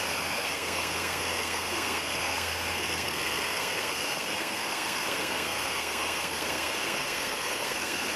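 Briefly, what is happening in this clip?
Waterfall pouring down a rock face close by: a steady, loud rush of falling water.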